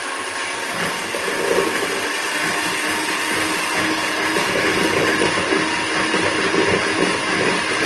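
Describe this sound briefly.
Electric hand mixer running steadily, its twin beaters whisking eggs and sugar in a plastic bowl until the sugar dissolves.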